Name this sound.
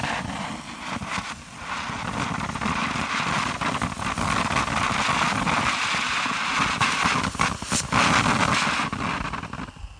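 firework fountain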